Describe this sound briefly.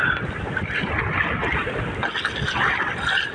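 Strong storm wind buffeting the microphone in irregular gusts, with rough sea waves sloshing and hissing around an outrigger fishing boat.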